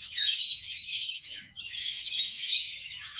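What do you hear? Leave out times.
Ducklings and chicks peeping together, a dense, continuous chorus of high-pitched cheeps.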